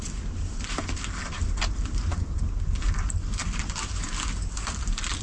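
Dry, thin flatbread crackling as it is broken and handled by hand: irregular light crackles and clicks, over a steady low rumble.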